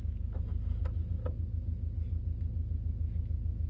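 Subaru Impreza's flat-four engine idling, heard from inside the cabin as a steady, evenly pulsing low throb, with a few faint clicks in the first second and a half.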